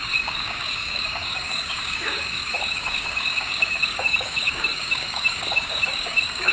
江山樂活, 埔里鎮桃米里 - Frogs chirping and Insects called
Frogs chirping, Insects called, Bird sounds, Dogs barking
Zoom H2n MS+XY
Nantou County, Puli Township, 華龍巷164號, 7 June